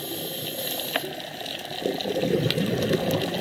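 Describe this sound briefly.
Underwater sound picked up by the camera.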